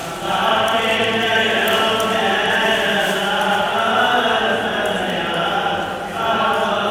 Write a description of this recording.
Orthodox Deacon and Priest sing during the first part of the church service : preparing the sacraments. Everyone is moving into the church, so people make a lot of noise.